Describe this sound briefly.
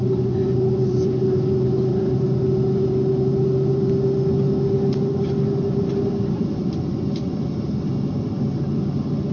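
Boeing 737 jet engines, heard from inside the cabin, running up to takeoff power while the brakes hold the aircraft still.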